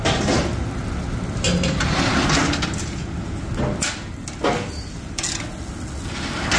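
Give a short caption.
Commercial kitchen clatter around a char-grill: scattered knocks and clanks, some in quick clusters, over a steady background noise.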